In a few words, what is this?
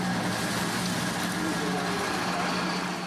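fire engine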